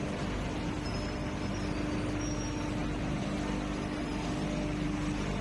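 Industrial machinery running steadily: a constant hum under a dense, loud mechanical rush that does not change.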